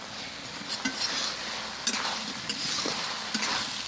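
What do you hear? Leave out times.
Spiced gravy sizzling in a metal kadai as fried koi fish (climbing perch) are stirred in with a metal ladle.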